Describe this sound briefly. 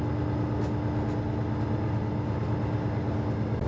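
Steady drone of a steel commercial fishing boat's engine running, with a constant hum over a deep rumble.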